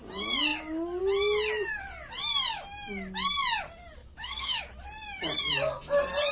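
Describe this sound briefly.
Week-old kittens mewing.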